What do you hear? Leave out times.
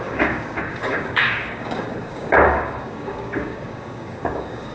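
Pool balls being gathered and racked: a few sharp clacks and knocks of the balls against each other and the table.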